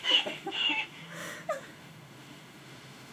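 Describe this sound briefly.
Twin babies laughing in quick, repeated bursts of giggles and belly laughs, heard through a baby monitor's speaker.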